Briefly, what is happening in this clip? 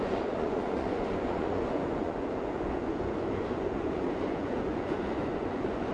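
New York City subway car (C line) running, heard from inside the car: a loud, steady noise of the moving train with no breaks.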